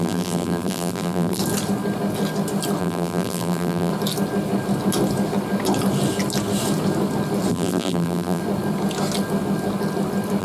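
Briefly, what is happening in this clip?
Eating by hand from steel plates: fingers mixing rice and curry and chewing, heard as scattered small wet squelches, smacks and clicks over a steady low hum.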